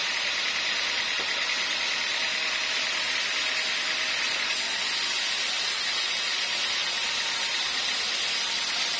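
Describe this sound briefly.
Band sawmill blade cutting lengthwise through a teak beam: a loud, steady, high-pitched sawing noise that holds unchanged throughout.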